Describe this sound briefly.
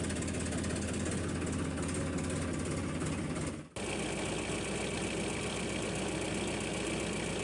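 Battery-powered toy vehicles running with a steady engine-like sound, in three stretches broken by two brief cuts.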